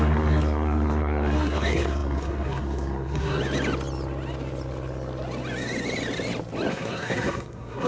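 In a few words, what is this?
motor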